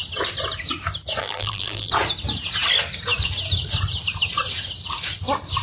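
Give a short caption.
Young chickens peeping in many short, high, falling chirps.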